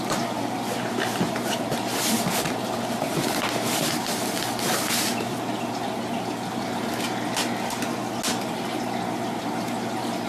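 Cardboard shipping box being handled: faint rustles and scrapes as hands press its flaps shut, with a few light knocks and one sharp tap about eight seconds in.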